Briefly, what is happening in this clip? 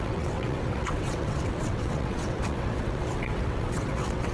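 Crisp crunching of blended bag ice being chewed, as short sharp cracks scattered over a steady hiss.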